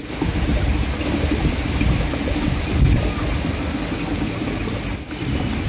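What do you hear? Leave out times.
Water trickling.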